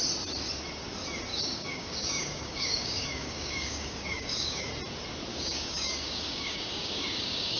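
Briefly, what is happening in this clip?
Small birds call with short, high chirps, and early on one gives a run of evenly spaced notes.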